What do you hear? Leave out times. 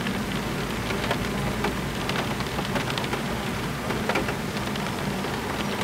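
Rain falling steadily, with many small drop ticks scattered throughout.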